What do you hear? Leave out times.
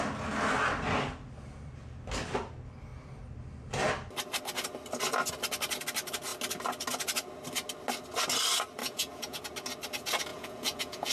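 Steel notched trowel scraping thinset mortar onto a shower curb in repeated irregular strokes.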